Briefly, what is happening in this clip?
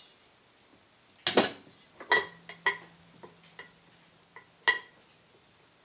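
Irregular metal-on-metal clinks and knocks from work on a truck driveshaft's U-joints, a dozen or so sharp strikes with a short metallic ring.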